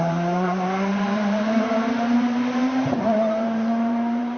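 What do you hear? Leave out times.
Rally cars passing one after another, engines revving hard with their pitch rising and falling through gear changes.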